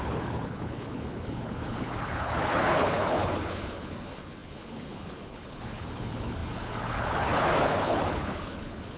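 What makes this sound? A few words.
thunderstorm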